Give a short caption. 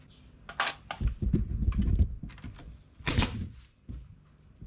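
Wooden trim strips being fastened down over rattan sheet on a drawer front.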